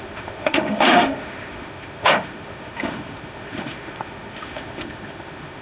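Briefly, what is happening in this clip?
A dog swimming and paddling through calm water: soft sloshing and lapping with a few short splashes.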